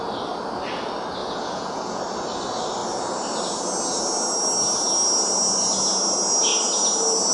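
Outdoor insects buzzing in a high, steady drone that comes in about one and a half seconds in and grows louder, over a low bed of background noise, with scattered faint short chirps.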